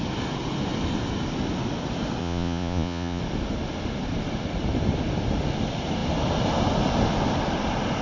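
Ocean surf breaking and washing up a sandy beach in a steady wash of noise, with wind buffeting the microphone.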